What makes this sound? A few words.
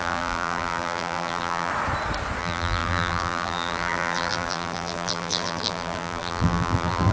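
outdoor ambience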